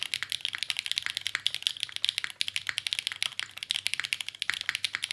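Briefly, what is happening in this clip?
Iron165 R2 custom mechanical keyboard, with lubed Tungsten switches on a polypropylene plate and GMK keycaps, being typed on quickly.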